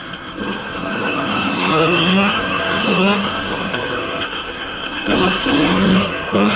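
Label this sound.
motorcycle engine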